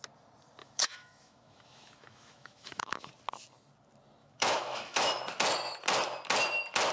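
CZ Scorpion Evo 3 S1 pistol (9 mm) fired six times in quick succession, about two shots a second, with a metallic ring from the steel plates as they are hit and a heavy echo of the indoor range. A few light clicks of gun handling come first.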